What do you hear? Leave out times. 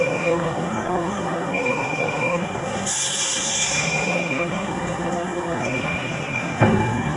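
Motorcycle tire hydraulic curing press running with a steady hydraulic hum while the press opens.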